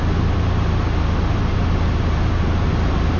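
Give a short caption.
Cessna 172F's Continental O-300 six-cylinder engine and propeller, a loud, steady low drone with a hiss of airflow over it, heard inside the cabin.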